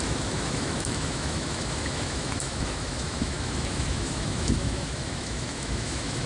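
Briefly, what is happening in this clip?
Heavy rain falling and splashing on surfaces: a steady hiss with a strong low rumble underneath and scattered sharp ticks of single drops striking close by.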